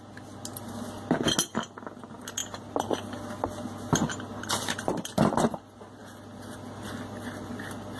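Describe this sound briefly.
Metal parts of a chrome single-lever mixer tap clinking and knocking as the tap body and its pieces are handled and a small part is fitted into the body. The clinks come scattered.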